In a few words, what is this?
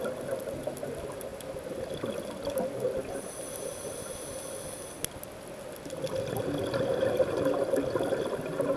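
scuba regulator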